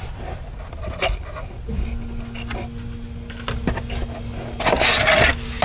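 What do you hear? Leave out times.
Paper and card stock being handled in a cardboard box.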